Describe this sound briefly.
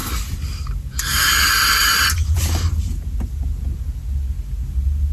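Vaping from a box-mod vape.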